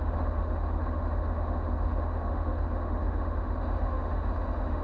Sound effects > Other mechanisms, engines, machines
A recording of a contact mic attached to the inside of a train from a recent trip to London.